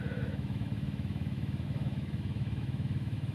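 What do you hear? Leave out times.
Steady low drone of a small engine running, a hand tractor working the rice field.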